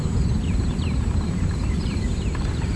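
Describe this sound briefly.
Wind buffeting the microphone in a rough, steady rumble, with many small birds chirping in short, quick calls throughout.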